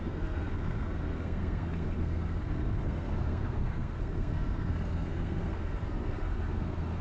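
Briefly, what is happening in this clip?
Car driving at a steady pace: a constant low engine hum with steady tyre and road noise.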